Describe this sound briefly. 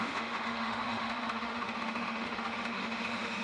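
2008 Scania K380EB bus diesel engine starting: a brief crank.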